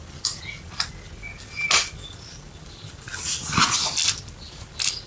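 Hands handling paper card pieces: soft rustling and a few light clicks and taps, the sharpest about one and a half seconds in, as a layered die-cut paper flower is pressed onto the card.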